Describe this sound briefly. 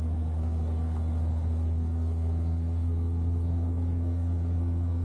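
Motorcycle engine running at a steady road speed, an even drone that holds without revving up or down.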